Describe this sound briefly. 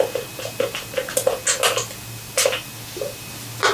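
Small clicks and light handling noises from a body mist bottle.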